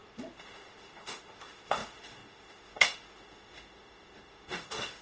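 Trading card packs and boxes being handled on a tabletop: scattered sharp clicks and knocks, the loudest about two and a half seconds in and two more close together near the end.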